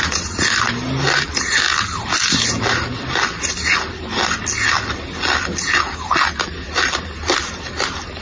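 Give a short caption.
Close-miked mouth chewing charcoal.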